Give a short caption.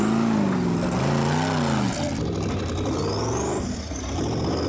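Rock-racing buggy's engine revving hard in repeated rising and falling bursts as it climbs the rocks, with a high whine rising and falling alongside.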